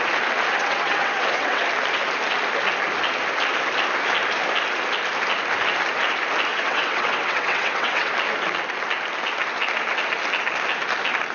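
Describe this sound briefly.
A large audience applauding steadily and at length in a hall, welcoming a speaker to the podium.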